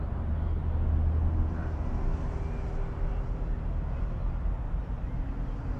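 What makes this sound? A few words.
aircraft engine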